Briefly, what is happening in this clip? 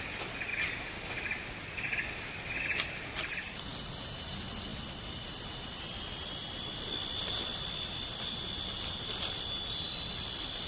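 Forest insects.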